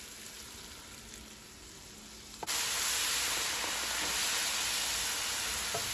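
Water sizzling in a hot pan of butter-toasted vermicelli noodles, a steady hiss that turns suddenly much louder about two and a half seconds in as the spatula stirs the water through the noodles.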